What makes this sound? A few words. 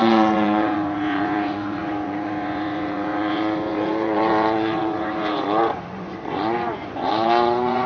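model airplane engine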